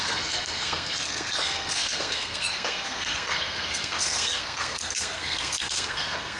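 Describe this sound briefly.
Many small birds chirping and calling.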